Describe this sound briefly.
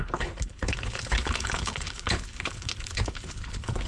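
Stones and loose gravel clattering and crunching on a rocky cave floor: a dense, uneven run of small clicks and knocks that starts suddenly and keeps on throughout.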